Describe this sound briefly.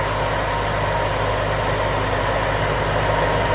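Valtra N163 tractor's diesel engine running steadily while pulling a Miedema CP 42 potato planter past.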